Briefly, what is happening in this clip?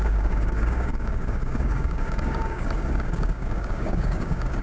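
Vehicle driving along a dirt track, heard from inside the cab: a constant low engine and road rumble with a steady faint whine over it.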